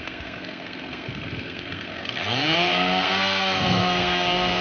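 Two-stroke chainsaw revved up to full throttle about halfway through, its engine note climbing quickly and then holding at a high steady whine with brief dips.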